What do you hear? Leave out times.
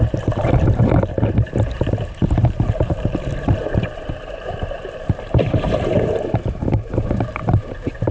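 Underwater sound through a snorkeler's camera housing: a low rumble of moving water with many irregular knocks and a faint steady hum.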